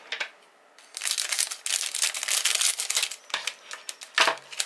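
Clear plastic bags around plastic model kit runners crinkling and crackling as they are handled and slid across the table, in an uneven string of rustles after a short lull about a second in. Two brief low hums come near the end, the second louder.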